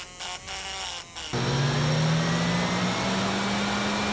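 A dynamic balancing machine's belt drive spinning a small turbojet's compressor wheel and shaft assembly for a balance run. It starts suddenly about one and a half seconds in and then runs steadily, with a steady hum, a faint whine slowly rising in pitch and a thin high whine. Before that there are a few short, broken sounds.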